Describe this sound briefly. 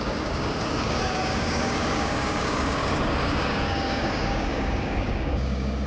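Farm machinery at work: diesel tractors and a self-propelled forage harvester running.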